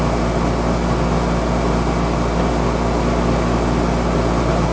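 Room tone: a steady low hum with a faint, even hiss behind it.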